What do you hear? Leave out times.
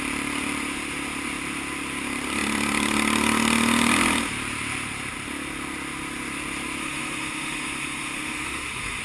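Small off-road vehicle engine running under way along a dirt trail, its pitch climbing as it speeds up.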